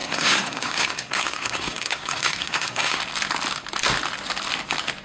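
Clear plastic parts bag around a plastic model kit's sprue crinkling as it is handled, with one sharp click about four seconds in.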